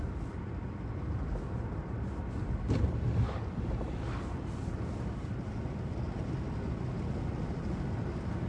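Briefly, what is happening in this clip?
Steady low rumble of a car driving at road speed, heard from inside the cabin: engine, tyre and wind noise.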